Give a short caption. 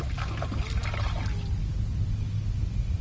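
Steady low rumble, with two spells of light trickling and ticking water sounds: small waves lapping at the canoe and the shore.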